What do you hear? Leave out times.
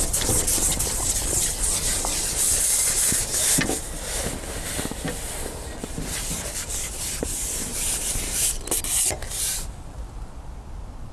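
A carbon fishing pole rubbing and scraping as it is slid across the angler's lap and seatbox, with a few light knocks.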